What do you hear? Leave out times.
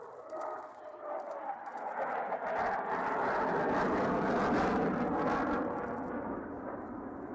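F-15J fighter's twin F100 turbofan engines as the jet flies past overhead.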